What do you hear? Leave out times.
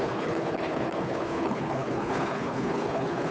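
Volvo EC380HR high-reach demolition excavator running steadily, its engine and hydraulics shifting in pitch as it works. A few sharp cracks and knocks of demolition break through.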